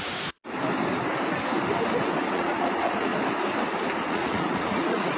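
Steady rush of a mountain river tumbling over boulders, cut by a brief gap of silence just under half a second in.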